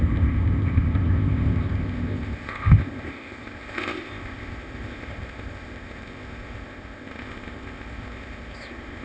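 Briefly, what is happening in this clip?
Dirt bike engines running.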